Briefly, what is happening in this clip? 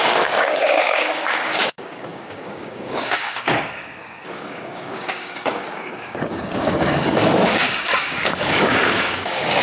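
Skateboard wheels rolling hard over rough pavement, a dense steady noise with small clacks from the board.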